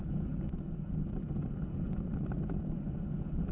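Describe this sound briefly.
Mountain bike rolling fast over a dirt and gravel trail: a steady, loud rumble of tyres and rattling bike, with wind buffeting the microphone.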